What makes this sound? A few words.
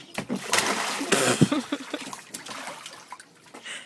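water splash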